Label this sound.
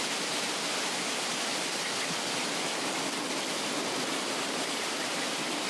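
noise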